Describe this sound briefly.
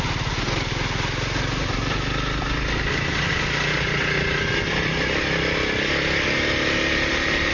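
Motorcycle engine running under way, over a steady low rush.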